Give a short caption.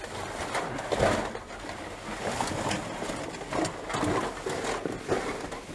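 Plastic rubbish bags and packaging rustling and crinkling as gloved hands rummage through bin rubbish, with scattered crackles and clicks.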